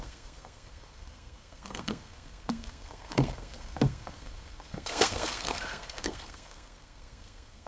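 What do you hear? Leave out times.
Hooked amberjack thrashing at the water's surface beside a kayak.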